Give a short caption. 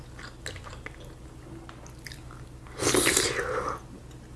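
Close-up eating sounds of a person eating bakso meatball soup: chewing, with short, irregular slurps and mouth noises as she sucks up rice vermicelli noodles.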